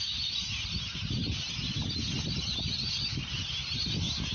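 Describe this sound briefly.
Rumbling handling noise and rustling footsteps as a phone is carried across grass, over a steady high-pitched hiss in the background.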